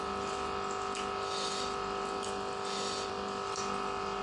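Soft, wet handling sounds of bare fingers tearing fried gourami and pressing it into sambal on a plate, with a few small clicks, over a steady background hum.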